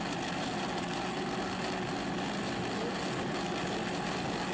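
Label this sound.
race car engine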